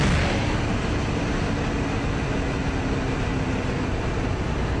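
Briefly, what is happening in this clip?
Engine and road noise of a Corvette at speed, heard inside the cabin.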